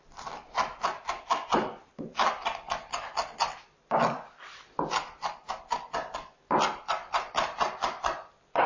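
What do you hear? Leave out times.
Kitchen knife chopping fresh parsley on a wooden cutting board.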